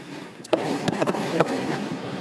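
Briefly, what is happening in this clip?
Mandarin 'God's Choice' DR2502 25-shot firework cake firing in sequence.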